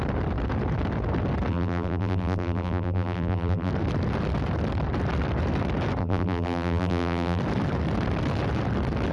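Steady, loud wind rush buffeting the microphone of a camera riding on a moving bike, with low road rumble beneath.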